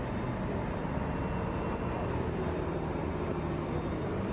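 Transit bus engine running close by as the bus pulls in, over steady road traffic noise.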